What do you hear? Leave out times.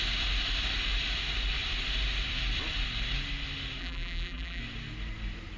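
Wind noise rushing over the microphone on a moving motorcycle, with the low running of a Honda CB600F Hornet's inline-four engine underneath.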